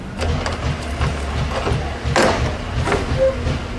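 Metal door latch on an enclosed cargo trailer being worked open, small clicks and then a sharp clank about halfway through as the latch lets go, over a low steady rumble.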